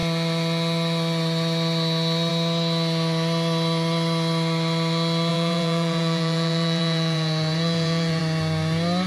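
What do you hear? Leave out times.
Two-stroke chainsaw running at full throttle while cutting through a fallen conifer trunk.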